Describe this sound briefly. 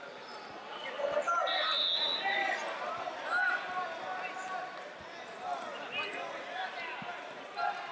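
Wrestling shoes squeaking on the mat in short, sharp bursts as two wrestlers grapple, with voices calling out in between.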